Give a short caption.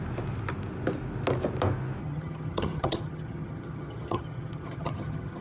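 Rolls of washi tape and clear plastic storage boxes clicking and knocking as they are handled, set down on a desk and dropped into the boxes: irregular sharp taps.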